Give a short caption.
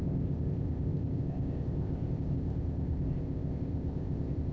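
Steady low rumble of jet airliner cabin noise heard from a window seat, engine and airflow noise on the descent to land.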